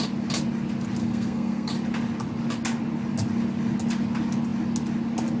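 Computer keyboard keys clicking at irregular intervals as a command is typed, over a steady low hum.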